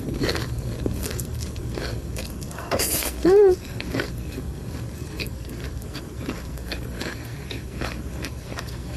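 Close-miked chewing of stir-fried egg noodles: soft wet mouth clicks and light crunching. About three seconds in there is a louder slurp followed by a short voiced 'mm'.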